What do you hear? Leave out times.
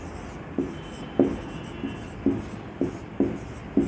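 Writing on a board.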